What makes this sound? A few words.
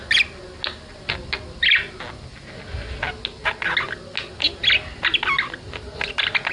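budgie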